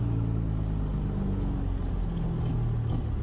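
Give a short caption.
Peterbilt 362 cabover truck's diesel engine heard from inside the cab as the truck slows.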